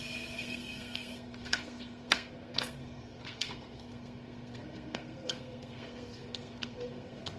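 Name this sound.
electric screwdriver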